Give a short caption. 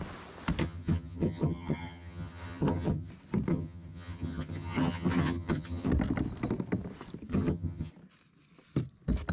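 Irregular knocks, thumps and splashes of a landing net and snagged lures being worked in the water and against the side of a plastic fishing kayak.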